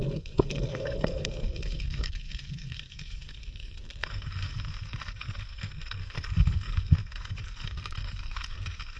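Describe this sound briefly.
Underwater sound through a submerged camera while freediving: a steady low rumble with muffled gurgling that swells several times, and a few sharp clicks.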